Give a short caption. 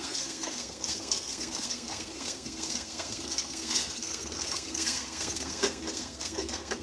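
Mixed livestock feed of chopped straw, silage and crushed barley pouring and rustling out of a tipped plastic barrel mixer into a plastic tub, with pigeons cooing in the background.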